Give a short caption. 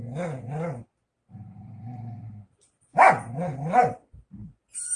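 Miniature schnauzer barking in short clusters of sharp barks, with lower, drawn-out growling grumbles whose pitch bends up and down in between.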